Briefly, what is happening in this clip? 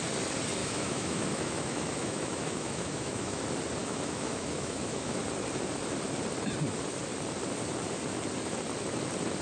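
Heavy rain falling steadily, a dense even hiss.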